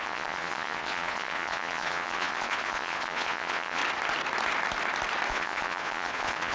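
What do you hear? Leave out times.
Large audience applauding in a big hall: many hands clapping in a dense, steady clatter with no break.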